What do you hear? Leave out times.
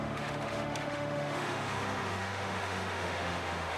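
Large tractor-mounted wood chipper chipping branches and small trunks, with a steady engine drone under dense cracking and splintering of wood.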